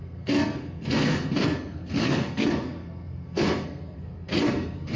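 A string of loud, sharp percussive hits, one or two a second and unevenly spaced, some coming in pairs.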